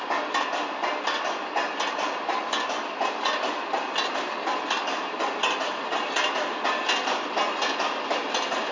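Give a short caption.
Bucket conveyor on test run, empty steel buckets on a roller chain running past the sprockets with a continuous rhythmic clacking and rattle over a steady mechanical running noise.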